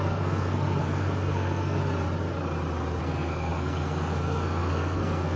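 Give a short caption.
Farm tractor's diesel engine running steadily, heard from the driver's seat.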